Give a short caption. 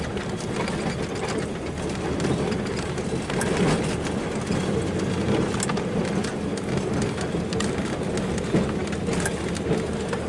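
Plow truck's engine running steadily, heard from inside the cab as it drives over a wet, slushy gravel driveway. Tyres on the slush give a steady hiss, with a few scattered light clicks.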